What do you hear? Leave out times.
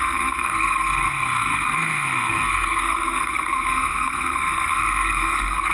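Honda TRX400EX quad being ridden, heard from a camera mounted on its front suspension.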